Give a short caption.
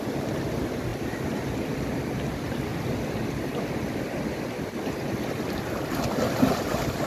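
River water rushing steadily.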